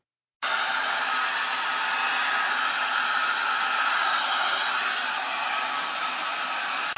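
Handheld hair dryer blowing a steady airflow, starting suddenly about half a second in and cutting off just before the end.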